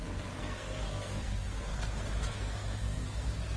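Cars and a delivery van driving over a railway level crossing, a steady run of tyre and engine noise, with wind rumbling on the microphone.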